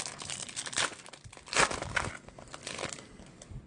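Foil wrapper of a 2017 Topps Series 2 baseball card pack crinkling and tearing as it is opened by hand, loudest about two seconds in and dying down after about three seconds.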